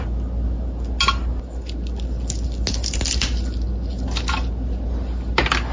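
Fresh chwinamul (aster greens) being trimmed by hand: tough stems snapped off and leaves rustled, giving a string of sharp snaps with a busier crackling cluster about three seconds in.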